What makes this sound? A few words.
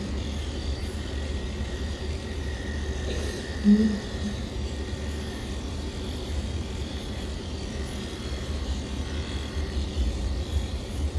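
hair clippers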